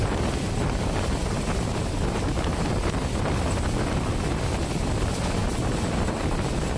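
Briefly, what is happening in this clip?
Steady rumble and rush of a passenger train running along the track, with wind buffeting the microphone.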